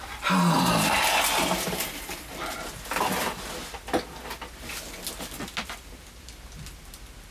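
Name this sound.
human voice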